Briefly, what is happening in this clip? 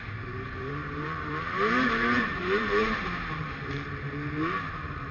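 Snowmobile engine heard from the rider's helmet.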